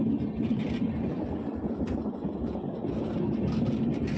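Express train passenger coaches rolling past at close range: a steady loud rumble of wheels on rail, with a few sharper clacks through it.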